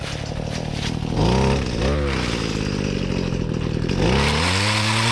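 Two-stroke engine of a gas pole saw idling, blipped up briefly about a second in, then revved up about three and a half seconds in and held at high speed while cutting a branch.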